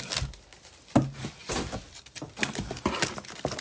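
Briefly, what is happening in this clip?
Plastic-wrapped catalogues and paper being shuffled and lifted out of a cardboard box.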